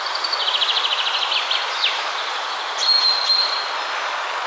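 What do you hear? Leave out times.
Birds chirping and singing over a steady background hiss.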